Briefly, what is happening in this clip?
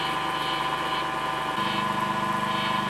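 Centrifugal casting machine for silicone fishing lures, its electric motor run from a variable-frequency drive at 150 Hz, spinning the round mould with a steady whine and hum.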